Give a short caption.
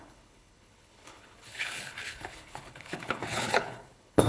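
Cardboard watch presentation box being handled.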